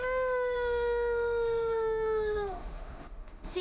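A single long wolf-like howl: it rises at the onset, holds one steady pitch for about two and a half seconds, then falls away and stops.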